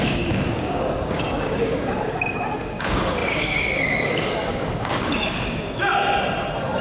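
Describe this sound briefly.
Sound of a busy badminton hall during matches: sharp racket hits on the shuttlecock at irregular intervals, short high squeaks of shoes on the wooden court floor, and a steady background of voices.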